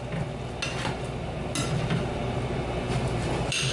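Knife clicking a few times against a cutting board as a cooked pork tenderloin is sliced, the loudest click near the end, over a steady sizzle of frying.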